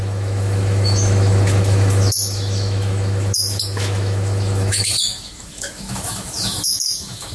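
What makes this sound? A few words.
lovebird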